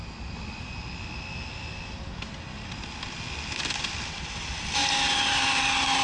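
Electric RC car's brushless motor (Arrma Limitless GT, XLX2 1100 kV) whining as the car drives back. The sound comes in suddenly about four and a half seconds in: a steady electric hum with higher whines that fall in pitch. Before that there is only faint background noise and a thin high whine.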